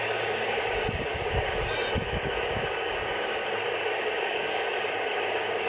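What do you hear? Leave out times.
Steady, noisy engine-running sound from an RC model tank's sound unit, played through its small speaker.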